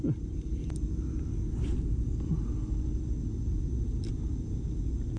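Steady low outdoor rumble with no clear pattern, with a few faint ticks.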